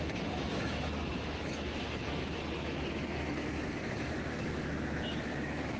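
Passenger coaches of an express train passing close by at speed: a loud, steady rumble and rush of steel wheels running on the rails.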